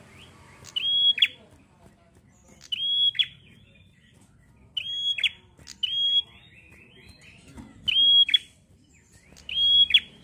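Caged ashy tailorbird, kept as a 'prenjak' songbird, calling about seven times: each call a loud, high held note that drops sharply at the end, with softer buzzy chatter in between.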